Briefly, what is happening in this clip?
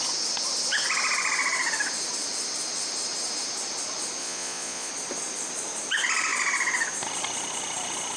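Lineated woodpeckers calling.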